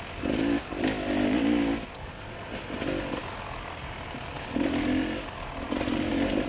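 Dirt bike engine revving up and easing off in about five bursts of throttle while riding a wooded trail.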